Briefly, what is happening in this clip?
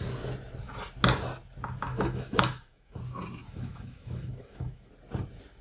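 Canvas rustling and scraping as hands fold and pull it tight around the corner of a wooden stretcher frame, with a few sharp knocks.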